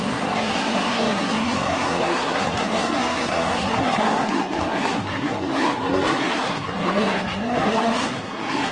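Lifted mud ATV's engine revving hard under load as it churns through deep mud and climbs over obstacles. It holds steady high revs at first, then rises and falls repeatedly from about three and a half seconds in as the rider works the throttle.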